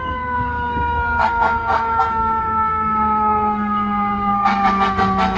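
Fire engine siren approaching: a wailing tone slowly falling in pitch, overlaid with bursts of a rapid pulsing siren sound, about six pulses a second, around one and a half seconds in and again from about four and a half seconds in.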